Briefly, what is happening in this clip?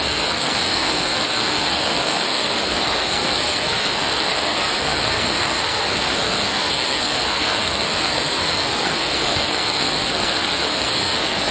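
Steady rush of air and electric motor and propeller noise from an FPV Raptor RC plane in flight, picked up by the onboard GoPro, with a steady high whine over it.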